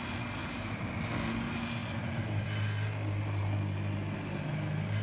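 Hand-held stick blender running steadily, its motor humming as it purées a pot of boiled red pepper into a smooth paste.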